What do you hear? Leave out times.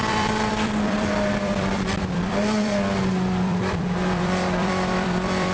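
Nissan Pulsar GTi-R's SR20 four-cylinder engine running hard at high revs, heard inside the race car's cabin. The engine note swells and falls as the revs change, with several brief dips in pitch.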